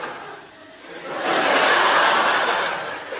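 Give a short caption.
Studio audience laughing in two waves.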